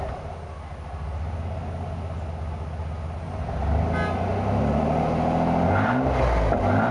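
1999 Chevy S10 Extreme running through its new Flowmaster exhaust, which exits ahead of the front tires. It idles steadily at first, gets louder about halfway through, and then is revved in a couple of short throttle blips, the pitch rising and falling each time.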